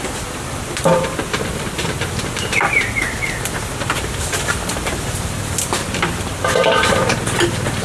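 Yard-long beans snapped by hand into short pieces, a few crisp snaps, with a clink and brief metallic ringing about six and a half seconds in as pieces drop into a stainless steel basin. A bird gives a short run of quick chirps about two and a half seconds in.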